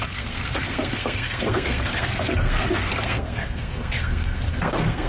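Eggs frying in hot oil in a pan: a steady, crackling sizzle.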